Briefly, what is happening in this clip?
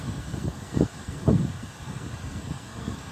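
Gusty wind buffeting the phone's microphone in irregular low rumbles.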